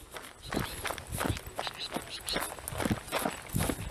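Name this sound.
footsteps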